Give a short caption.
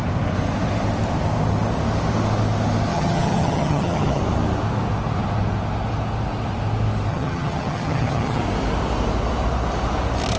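Road traffic on a busy street.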